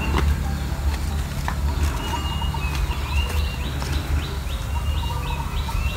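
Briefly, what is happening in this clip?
Short, high bird chirps repeating again and again over a steady low rumble, with a few sharp clicks.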